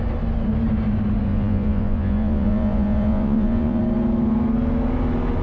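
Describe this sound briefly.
Spec E30 BMW race car's straight-six engine, heard from inside the stripped cabin, running hard at high revs under racing load.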